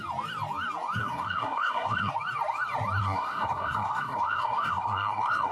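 Ambulance siren on its fast yelp setting: a wailing tone sweeping rapidly up and down, about three times a second.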